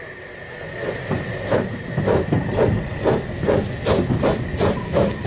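Narrow-gauge steam locomotive chuffing, its exhaust beats starting about half a second in and coming closer together as it gathers speed, over a steady hiss of steam.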